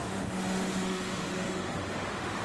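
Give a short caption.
Road traffic: cars passing close by one after another, the tyre noise swelling and fading with each pass.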